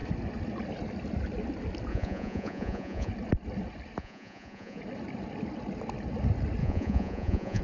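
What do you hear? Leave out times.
A shallow brook running over stones, with gurgling as a soft plastic flask is held under the water and fills.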